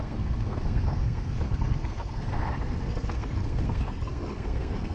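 Wind rushing over a helmet or chest camera's microphone, mixed with the steady rumble of mountain-bike tyres on a loose dirt trail at descending speed, with scattered small clicks and rattles from the bike.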